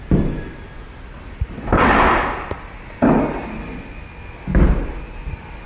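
Four heavy thumps or bangs, roughly a second and a half apart, each dying away with a short ringing tail; the second is the loudest.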